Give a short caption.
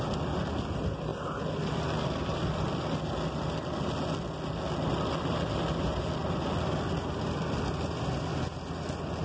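Inside a moving car's cabin in rain: steady engine and tyre noise on a wet road with a constant hiss.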